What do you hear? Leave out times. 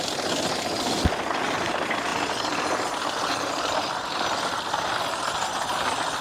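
Horse-drawn sickle-bar mower running through thick hay: a steady mechanical clatter of the reciprocating knife in its six-foot cutter bar and the wheel-driven gearing.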